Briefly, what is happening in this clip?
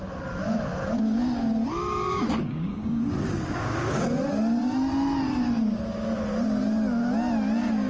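A 5-inch FPV racing quadcopter's Emax RS2205 2300 kV brushless motors and HQ 5x4x3 props whining in flight, the pitch rising and falling with the throttle.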